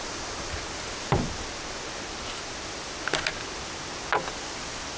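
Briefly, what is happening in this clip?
Scattered clicks, knocks and rattles of plastic and metal parts as attachments are clipped onto a 20 V cordless jigsaw; the saw's motor is not running.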